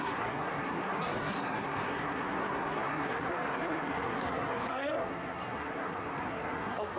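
Steady rushing cabin noise of a jet airliner in flight, engines and airflow, a little quieter for the last two seconds. A short vocal sound rises and falls about four seconds in.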